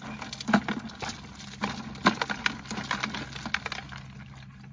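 Woven crab trap rattling and knocking against a plastic bucket as crabs are shaken out into it: an irregular clatter of clicks, with two louder knocks about a second in and just past two seconds.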